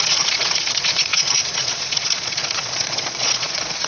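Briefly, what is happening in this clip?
Underwater crackling and fine clicking, with a few sharper clicks now and then, as Dungeness crabs clamber over the plastic bait cups and wire mesh of a crab pot.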